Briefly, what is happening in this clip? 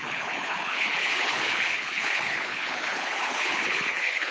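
Small waves breaking and washing up on a sandy beach.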